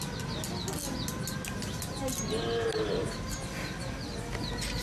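Wild arum leaves being sliced on a boti's upright blade: a run of short crisp cuts. Small birds chirp throughout, and a low coo sounds about three seconds in.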